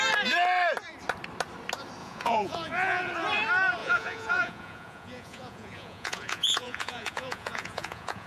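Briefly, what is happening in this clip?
Footballers on an open pitch shouting and cheering at a goal, in long rising-and-falling yells.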